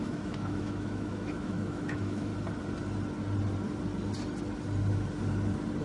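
Automatic CNC wood lathe running steadily: a constant motor hum and tone, with a few light clicks and a short hiss about four and a half seconds in as its feeder loads two square wooden blanks.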